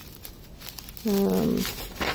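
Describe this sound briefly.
Small plastic zip-lock bag of diamond-painting drills crinkling and rustling as it is handled.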